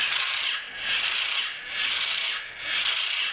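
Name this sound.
motorized mace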